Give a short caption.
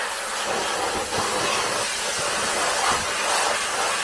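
Pressure washer jet spraying water onto a car's bodywork: a steady hiss of high-pressure spray whose splatter shifts as the wand moves along the car.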